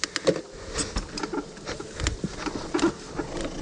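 Mountain bike clattering down a rocky trail: irregular knocks and rattles from the tyres, chain and frame as it drops over rocks.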